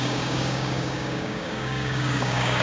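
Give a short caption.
A Takeuchi TB235 mini excavator's diesel engine running steadily under load as the machine turns on its tracks, dipping briefly a few times.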